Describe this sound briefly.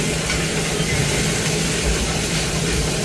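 Lamb and beef sizzling steadily in a non-stick copper frying pan over a gas burner, stirred with a spatula that gives a few light scrapes and taps against the pan. The meat is already cooked and is being reheated and browned.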